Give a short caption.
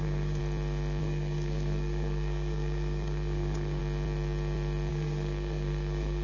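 Loud, steady electrical mains hum and buzz in a nest camera's audio feed, with hiss and a few faint crackles.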